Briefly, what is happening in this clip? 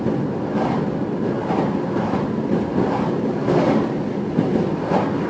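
Steady road noise inside a moving car at highway speed: tyre rumble and wind, with short louder ticks and swishes scattered through it.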